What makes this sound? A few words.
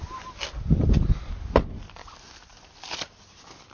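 car door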